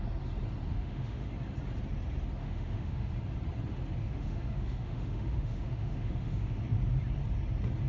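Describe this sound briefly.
Car engine and tyre noise heard from inside the cabin while driving in city traffic: a steady low rumble.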